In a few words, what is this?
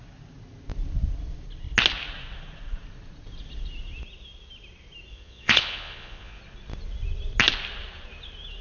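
air rifle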